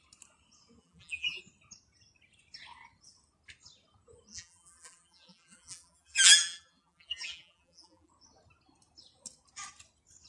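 Birds chirping: scattered short, high calls, with one louder, harsher call about six seconds in.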